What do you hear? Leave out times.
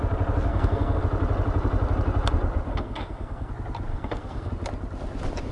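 Yamaha YBR 125G's single-cylinder engine running slowly with a fast, even low thrum as the bike picks its way over a rocky dirt track.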